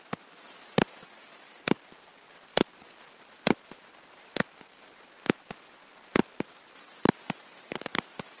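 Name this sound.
audio crackle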